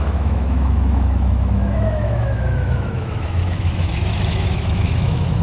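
Car engines rumbling low as cars drive slowly past close by, with a faint falling tone about one and a half seconds in.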